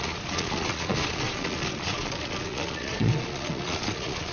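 Broth with chicken and carrots bubbling and crackling at a boil in a wok, with one knock about three seconds in.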